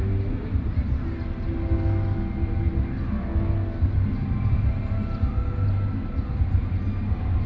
Yuanshan Park - Taipei EXPO Park - Holiday parks
Dove, Aircraft flying through, Dogs barking, Sony PCM D50 + Soundman OKM II